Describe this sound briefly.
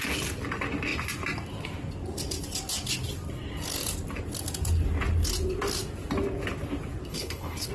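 Small knife cutting green bell pepper and carrot in the hand, with chunks dropping onto a stainless steel plate: scattered light clicks and clinks.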